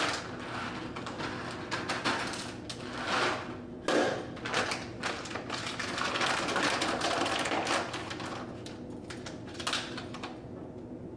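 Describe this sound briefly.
Capresso C1000 automatic espresso machine starting a brew cycle.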